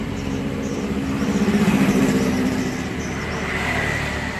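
A motor vehicle engine passing by, growing louder to a peak about two seconds in and then fading.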